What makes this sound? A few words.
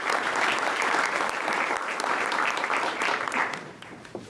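applause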